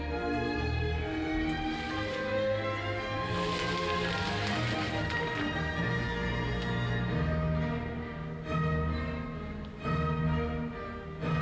Ascolto il tuo cuore, città. I listen to your heart, city. Several Chapters **SCROLL DOWN FOR ALL RECORDINGS - La flânerie aux temps de la phase IIB du COVID19 Soundwalk
"La flânerie aux temps de la phase IIB du COVID19" Soundwalk
Chapter LXXXIII of Ascolto il tuo cuore, città. I listen to your heart, city
Thursday May 21 2020. Walking in the movida district of San Salvario, Turin four nights after the partial reopening of public premises due to the COVID19 epidemic. Seventy two days after (but day seventeen of Phase II and day four of Phase IIB) of emergency disposition due to the epidemic of COVID19.
Start at 9:48 p.m. end at 10:28 p.m. duration of recording 39’58”
The entire path is associated with a synchronized GPS track recorded in the (kml, gpx, kmz) files downloadable here: